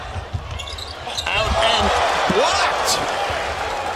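Basketball bouncing on a hardwood court amid arena crowd noise. The crowd grows louder about one and a half seconds in.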